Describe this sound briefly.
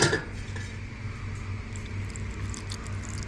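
Stainless steel bowls and a metal spoon clinking now and then as puppy kibble is dished out.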